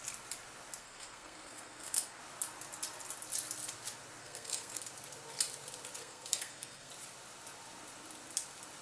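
Light, irregular crackles and scrapes as a thin, drying sheet of garbanzo-bean-flour filo is peeled and pressed off the pan with fingers and a fork, over a faint steady hum.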